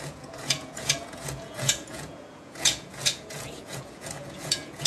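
Parwal (pointed gourd) being grated on a metal hand grater: repeated rasping strokes, about two a second, with a pause of about a second near the middle.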